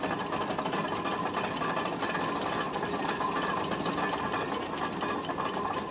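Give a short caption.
Steam ploughing rig at work: a balance plough hauled across the field on a wire rope by a steam ploughing engine's winch, a steady mechanical running with rattling.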